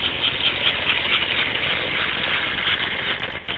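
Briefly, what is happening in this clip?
American Flyer S-gauge model train running on its track, wheels clicking rapidly over the rail joints as it moves away. After a brief dropout it comes back, running steadily.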